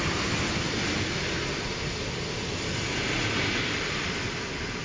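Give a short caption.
EP1M electric locomotive and its passenger coaches rolling into the station past the platform: a steady rumble and hiss of wheels on rails.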